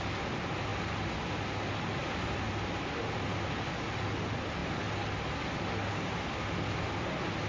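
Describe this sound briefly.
MS Sunnhordland under way: a steady rush of wind and water with a low engine drone beneath it.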